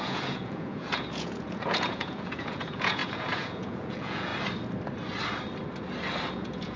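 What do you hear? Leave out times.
Forestay wire being worked through a roller furler's aluminium foil and the bearings inside it.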